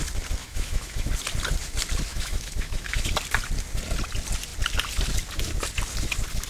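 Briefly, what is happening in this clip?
Wild boars feeding and rooting in dry grass and leaf litter: many short crunches and rustles, with the odd brief grunt, over a steady low rumble.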